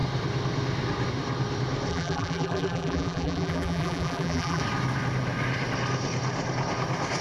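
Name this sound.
diesel locomotive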